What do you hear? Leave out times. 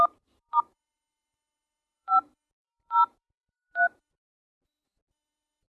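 Phone dialer keypad tones: short two-note DTMF beeps, one for each key pressed as a USSD code is typed.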